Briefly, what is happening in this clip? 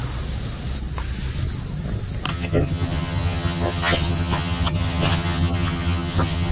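Insects chirping in short repeated trills throughout, with a few light rustles and taps.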